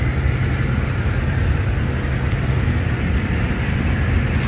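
Steady low rumble of outdoor background noise, with no firecracker reports.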